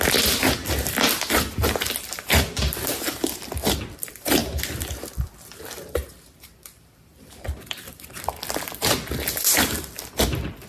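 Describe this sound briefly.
Thick orange glitter slime being stretched, folded and pressed by hand, giving sticky crackling and popping sounds. They come in several bursts with short quiet gaps.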